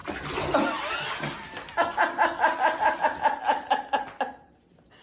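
Water splashing in a filled bathtub as a cat scrambles out of it, followed by a person laughing hard in a fast run of 'ha-ha' bursts for about two and a half seconds.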